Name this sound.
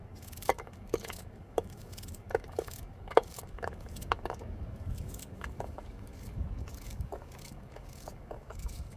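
clinking objects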